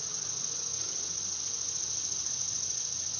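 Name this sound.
insects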